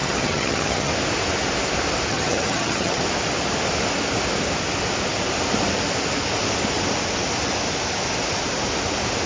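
Steady rush of water from the waterfall and the shallow stream running over rocks below it.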